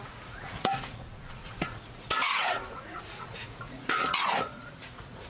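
Metal spatula clinking and scraping against a large wok while stir-frying a heap of rice noodles: a few sharp clinks, with two longer scrapes about two and a half and four seconds in.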